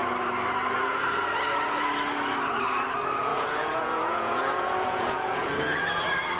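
Several stock-car engines running at once, their pitches rising and falling as the cars accelerate and lift off.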